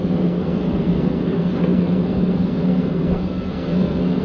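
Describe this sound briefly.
Case 580N backhoe loader's diesel engine running steadily while its hydraulics lower the stabilizers and work the backhoe boom.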